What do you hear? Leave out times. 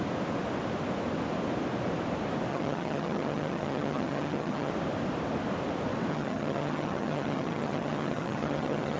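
River rapid pouring over a rock ledge, its churning whitewater making a loud, steady rushing noise with no break.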